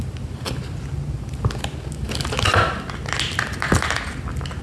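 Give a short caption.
Hands handling crinkly plastic packaging and small plastic bottles: scattered crinkling rustles and sharp clicks, with two longer bursts of crinkling.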